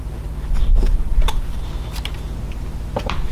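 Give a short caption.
Carving knife slicing basswood by hand.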